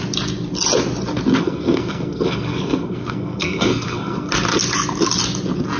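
Close-up eating sounds: chewing and crunching bites of a toasted-bread fried chicken sandwich, in short irregular crunches that come thicker in the second half.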